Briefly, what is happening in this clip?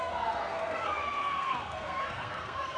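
Live basketball game sound: the ball bouncing on the hardwood court, sneakers squeaking and players and spectators calling out. The sound cuts between plays a couple of times.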